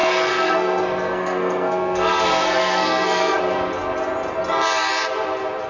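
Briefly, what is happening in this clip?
Nathan K5LA five-chime air horn on Coaster cab car 2302, very loud, sounding a chord in a series of long and short blasts.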